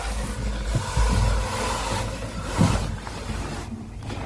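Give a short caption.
Rumbling and rustling noise on a handheld phone microphone, rising and falling in gusts, with three sharp thumps.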